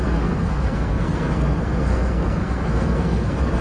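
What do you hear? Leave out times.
Interior of an NJ Transit Bombardier Comet IIM passenger coach rolling along the track: a steady low rumble of wheels on rail and car-body noise.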